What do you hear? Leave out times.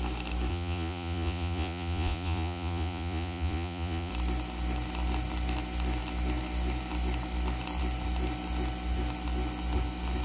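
Nespresso Vertuo coffee machine brewing.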